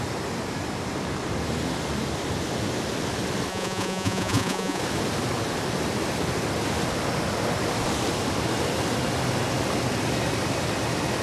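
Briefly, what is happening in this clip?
Creek water pouring over a waterfall into a churning plunge pool.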